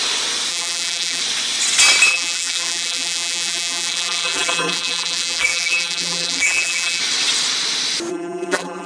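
Metal tubes knocking and clinking against each other as they are handled, several sharp ringing knocks over steady workshop noise. Near the end the noise thins and a steady low hum comes in.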